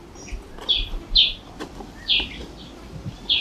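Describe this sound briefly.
Wooden stakes being pounded into sandy ground with a stick.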